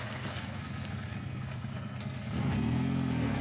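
A vehicle engine running steadily, with one brief rev about three seconds in, its pitch rising and falling back.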